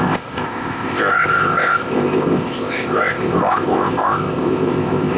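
An unintelligible voice calling out over the steady drone of a boat engine, from an old film soundtrack. The sound cuts off abruptly near the end.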